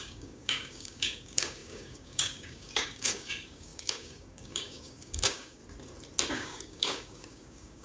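Crisp, irregular crackles and snaps of fresh young mango leaves being handled and plucked from their stems by hand, about two a second.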